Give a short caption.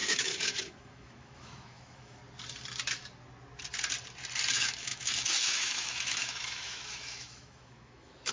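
Quarters jingling and clattering in the plastic coin trays of a candy vending machine as the trays are worked loose and lifted out. The jingling comes in several bursts.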